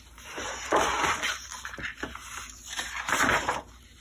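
Cover and pages of a paperback picture book being turned and pressed flat by hand: soft paper rustling and sliding, with a sharper rustle about a second in and another a little after three seconds in.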